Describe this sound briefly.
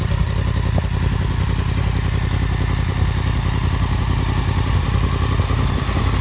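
Yamaha MT-10's crossplane inline-four engine idling steadily through a de-cat link pipe.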